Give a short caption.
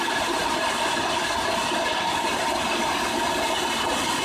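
Electric kettle heating water with its lid open: a steady hiss and rumble from the heating element, the water still only about 40 °C and far from the boil.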